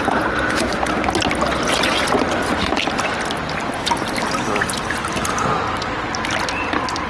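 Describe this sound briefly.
Water lapping and sloshing around a small fishing boat, with scattered sharp clicks and knocks from handling in the boat.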